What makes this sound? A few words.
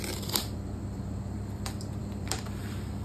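tear strip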